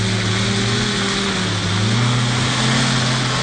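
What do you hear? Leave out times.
Land Rover pickup driving across grass, its engine running steadily with small rises and falls in pitch as the throttle changes.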